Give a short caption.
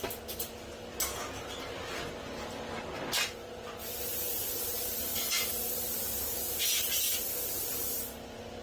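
Scattered light clicks and knocks over a faint steady hum.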